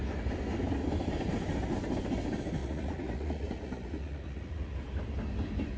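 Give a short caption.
Canadian Pacific freight train's cars (tank car and covered hoppers) rolling past: the steady, loud noise of steel wheels running on the rails.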